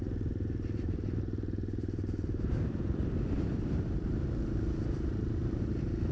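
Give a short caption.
Motrac M5 small supermoto motorcycle's engine running steadily under way at low speed, with a continuous low engine note throughout.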